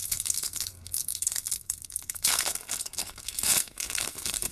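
The foil wrapper of a Magic: The Gathering booster pack being torn open by hand and pulled apart, crinkling throughout, with two louder rips about halfway through and again toward the end.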